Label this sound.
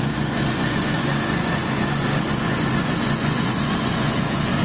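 riding lawn mower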